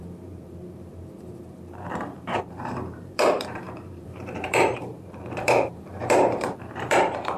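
A run of sharp knocks of a small hand tool against a wooden strip lying on a wooden workbench, marking the wood. They start soft about one and a half seconds in, then come harder at roughly one a second.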